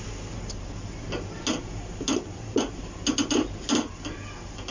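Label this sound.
clicks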